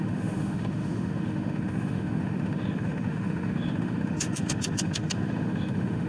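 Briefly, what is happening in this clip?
A steady low engine drone, like a motor idling.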